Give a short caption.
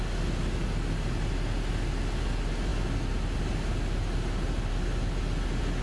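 Helicopter in flight heard from inside the cabin: a loud, steady drone of engine and rotor, heaviest in the deep bass, with faint steady whining tones above it.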